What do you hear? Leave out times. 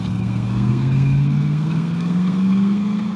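2000 Chevy Silverado 1500's 5.3-litre V8 running through a Flowmaster 40 series muffler that dumps before the rear axle.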